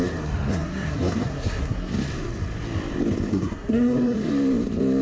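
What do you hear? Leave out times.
Yamaha YZ250X two-stroke dirt bike engine, revving up and backing off again and again under hard riding, with clatter from the bike.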